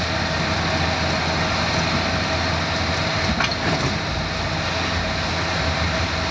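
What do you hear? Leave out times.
Steady engine and tyre drone of a vehicle driving along a road, heard from inside the cab.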